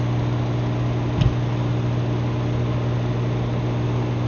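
A steady low machine hum with a light hiss over it. A brief soft knock comes a little under one and a half seconds in.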